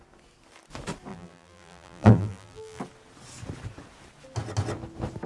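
Thumps and knocks of objects being handled while belongings are rummaged through. The loudest is a single thud about two seconds in, with a run of smaller knocks near the end.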